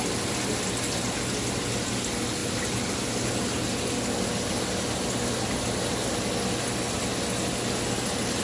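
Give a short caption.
Steady rush of circulating water with a low hum from saltwater aquarium pumps and filtration, unchanging throughout.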